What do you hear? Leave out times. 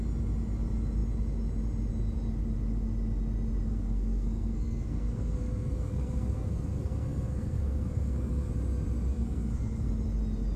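Rolls-Royce BR715 turbofans of a Boeing 717 heard from inside the cabin beside the engine on final approach: a steady low rumble with a high engine whine that rises and falls slowly as the thrust changes.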